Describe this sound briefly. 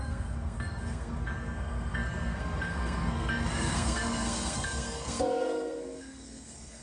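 BNSF freight train's diesel locomotives running with a steady heavy rumble.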